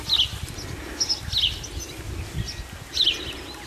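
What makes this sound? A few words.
animal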